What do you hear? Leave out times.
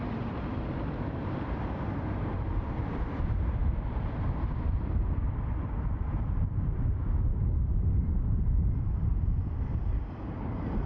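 Diesel lorries and vans driving past, with engines running and tyres rolling on tarmac.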